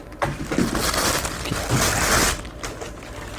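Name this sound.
packaging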